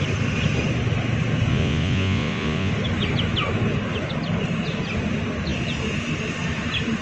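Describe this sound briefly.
Chicks peeping.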